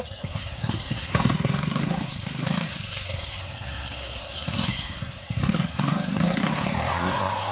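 Old trial motorcycle's engine revving in short bursts, the throttle opened and shut again and again as it climbs a rough wooded slope.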